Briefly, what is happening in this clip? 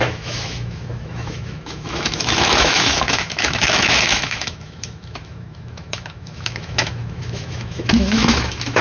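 Cardboard takeout box and brown paper bag being handled: flaps opened, paper rustling and crinkling, with irregular knocks and clicks from the packed containers.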